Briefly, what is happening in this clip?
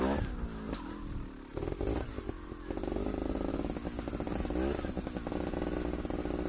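Trials motorcycle engine being ridden along a trail: repeated short blips of throttle, the revs sweeping up and falling back.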